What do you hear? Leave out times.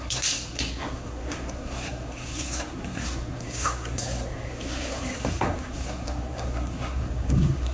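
Close-up chewing and biting of food eaten by hand: rice, fried milkfish and raw green vegetables. There are several sharp crunches, and a steady low hum runs underneath.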